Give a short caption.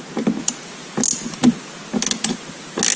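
T15 Torx driver turning out the gauge's mounting screws.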